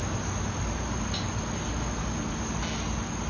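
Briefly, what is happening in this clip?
Steady high-pitched insect chorus, one continuous shrill tone.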